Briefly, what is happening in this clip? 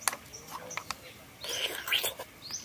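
Close mouth sounds of eating grilled oysters.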